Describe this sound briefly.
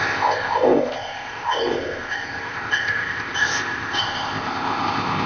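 Grand Trunk Western diesel freight locomotives running with a steady low engine rumble as freight cars roll past.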